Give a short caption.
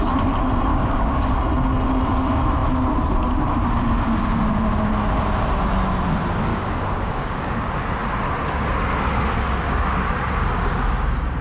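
A vehicle running with a steady mechanical hum and rumble.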